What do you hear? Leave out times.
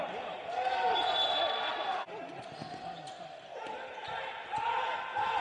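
Handball court sound: the ball bouncing on the floor, shoes squeaking and players calling out, with a couple of short high whistle tones. The sound changes abruptly at several edit cuts.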